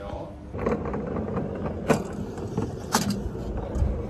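Alpine coaster sled being hauled up the lift: steady mechanical rumble with three sharp clacks about a second apart.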